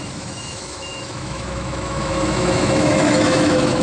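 A heavy truck passing on the road, its engine note swelling to loudest about three seconds in. Two short high beeps come near the start.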